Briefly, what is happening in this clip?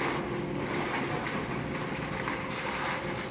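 A Kobelco excavator's diesel engine runs steadily while loads of scrap metal, cans and sheet, clatter and crash as they drop from its lifting magnet into the steel box of a hydraulic scrap press, in several bursts with a few sharp knocks.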